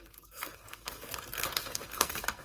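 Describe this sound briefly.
Plastic Lay's chip bag crinkling as a hand rummages inside it for a chip.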